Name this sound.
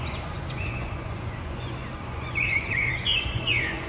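rain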